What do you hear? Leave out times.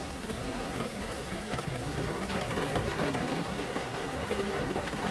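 Steady rain pattering on a window pane.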